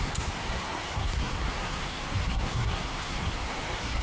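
Low, uneven handling rumble with a few faint light ticks as fishing-rod tip sections are shifted in the hand.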